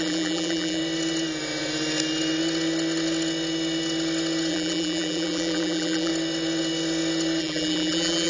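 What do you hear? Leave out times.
Electric drive motor and propeller of a Robbe Seawolf radio-controlled model submarine whining steadily underwater. The pitch shifts with the throttle.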